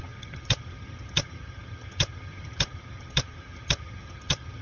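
Computer mouse button clicking eight times at an even pace, about one click every two-thirds of a second.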